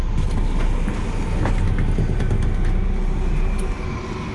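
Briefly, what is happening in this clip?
An engine idling with a steady low rumble.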